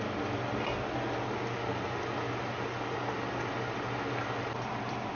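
A pot of pork belly, onions and leek boiling in broth on a stovetop: steady bubbling with scattered small pops, the sharpest about half a second in, over a steady low hum.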